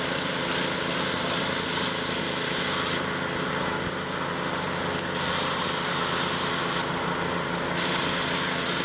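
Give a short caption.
An engine running steadily at one constant speed, a continuous drone from the salvage equipment working the lift.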